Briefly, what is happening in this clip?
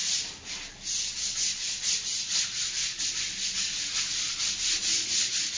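Hand scrubber scrubbing wet ceramic floor tiles in rapid back-and-forth strokes, with a few short breaks.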